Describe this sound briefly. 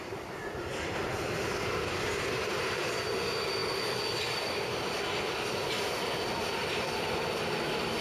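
Alstom Metropolis electric metro train of the M4 line running into an underground station platform.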